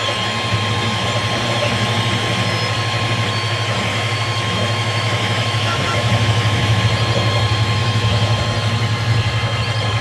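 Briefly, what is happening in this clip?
TEVO Tornado FDM 3D printer running a print at 70 mm/s: a steady hum from its cooling fans and motors, with faint wavering whirs from the stepper motors as the print head and bed move.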